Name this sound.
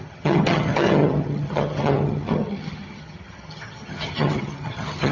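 knocking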